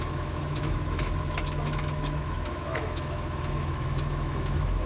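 Garbage truck engine running, heard from inside the cab: a steady low rumble with a faint steady high tone and scattered light clicks and rattles.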